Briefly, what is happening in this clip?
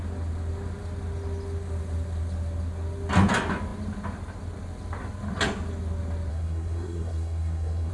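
Hitachi ZX200 excavator's diesel engine running steadily under load while it digs and loads dirt.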